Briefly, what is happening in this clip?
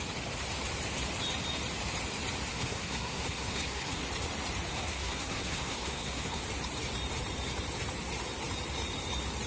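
Several paddlewheel aerators running in a shrimp pond, their paddles churning the water into a steady rushing splash, like heavy rain.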